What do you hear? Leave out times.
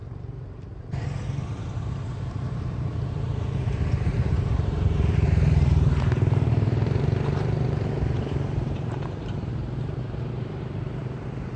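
Road traffic passing.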